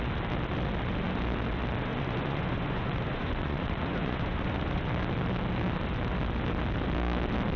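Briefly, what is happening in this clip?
Loud, even rushing noise on the onboard FPV audio of an RC Formula 1 model car. It has no clear pitch and does not rise or fall as the car drives.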